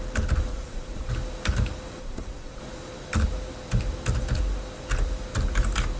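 Typing on a computer keyboard: irregular keystrokes, some in quick clusters, entering a network share path, with a steady hum underneath.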